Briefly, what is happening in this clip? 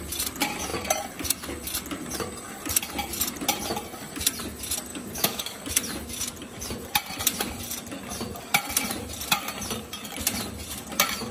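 Automatic can seaming machine (FH-FLV30) running: a steady mechanical hum with frequent metallic clicks and clinks as tin cans ride the conveyor into the seaming head.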